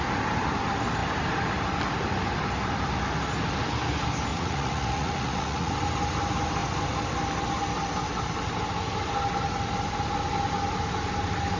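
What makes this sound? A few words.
truck engine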